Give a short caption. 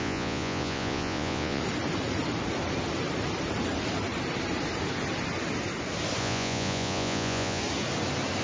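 Floodwater rushing in a torrent, a steady loud rush of noise.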